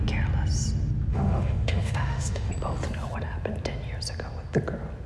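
A woman whispering over a steady low rumble.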